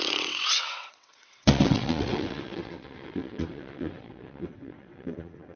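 A single sudden loud boom about one and a half seconds in, dying away with a rumbling tail over the next four seconds and then cutting off. Before it comes a brief breathy sound lasting about a second.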